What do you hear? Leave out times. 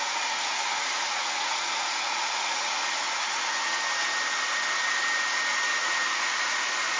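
Handheld hair dryer running steadily, blowing at close range onto a board of crayons to melt the wax.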